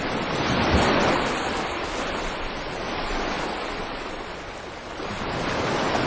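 Water washing and rushing along the hull of a small outrigger boat, a steady noise that swells about half a second in and again near the end.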